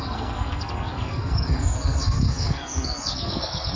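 Small songbirds singing: runs of quick, high, falling chirps, ending in a fast trill near the end, over a steady low rumble that swells about halfway through.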